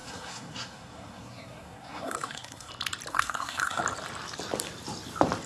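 China and glassware clinking and tapping as breakfast is served, with small liquid sounds. The light clicks and taps begin about one and a half seconds in, after a faint steady room hum.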